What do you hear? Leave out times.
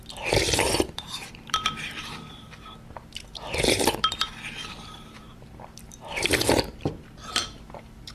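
Close-miked chewing with small crunches of kimchi.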